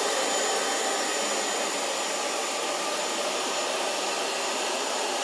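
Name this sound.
car wash blower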